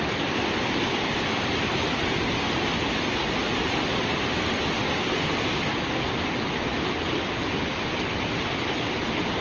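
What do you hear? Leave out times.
Whitewater river rapids rushing over and around boulders, a steady unbroken sound of churning water.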